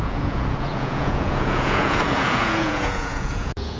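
Porsche Cayman GT4 flat-six running at speed on a track straight, passing by. The sound swells to its loudest about two seconds in, then falls in pitch as the car goes away, and it cuts off abruptly just before the end.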